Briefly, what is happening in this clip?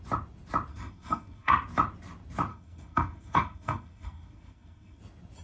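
Kitchen knife chopping carrot on a cutting board.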